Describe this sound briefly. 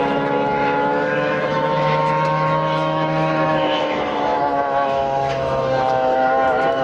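Racing powerboat's outboard engine running hard on the water, a loud, unbroken engine note whose pitch slowly rises and falls with throttle and turns.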